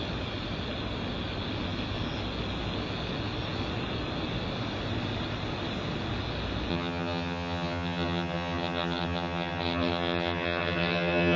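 FedEx Airbus A300 twin-engine jet at takeoff power during its takeoff roll and lift-off: a steady distant rushing noise with a thin high whine. It grows louder over the last couple of seconds as the jet climbs away.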